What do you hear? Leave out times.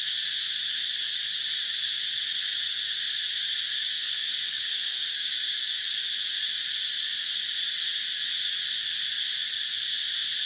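Steady, high-pitched chorus of insects, unbroken and even in level.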